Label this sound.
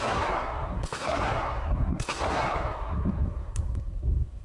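pistol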